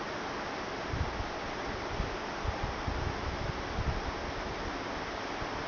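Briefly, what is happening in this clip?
Mountain stream rushing steadily, a constant even roar of running water.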